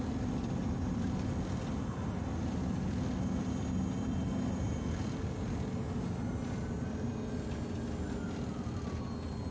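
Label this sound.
siren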